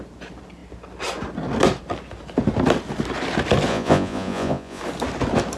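A heavy cardboard gift box being handled and tilted: scattered scrapes and taps, a sharp knock about one and a half seconds in, and its contents shifting around inside.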